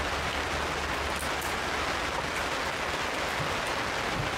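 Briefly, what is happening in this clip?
Hand bit brace boring into a timber beam: a steady soft rasp of the auger bit cutting through the wood, with a few small clicks.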